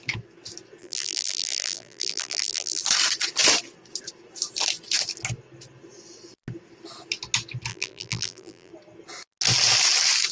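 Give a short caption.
Baseball card pack wrappers being torn open and crinkled by hand, one pack after another in short bursts of ripping, with a faint steady hum underneath.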